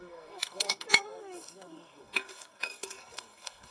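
Sharp metal and glass clinks from a ladle and glass jar at a cooking pot: a quick run of them about half a second to a second in, the loudest near one second, and a few more between two and three seconds in. A voice talks under them through the first half.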